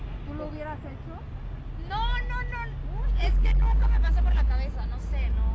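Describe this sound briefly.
People talking at the roadside over a steady low vehicle hum.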